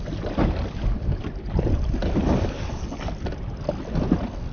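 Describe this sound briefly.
Wind buffeting the microphone on an open fishing boat, with water slapping irregularly against the hull.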